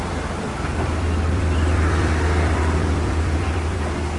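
Hitachi hydraulic excavator's diesel engine running with a steady low drone while it works its boom and bucket, growing louder about a second in and easing off near the end.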